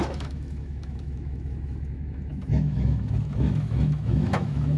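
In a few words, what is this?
diesel engine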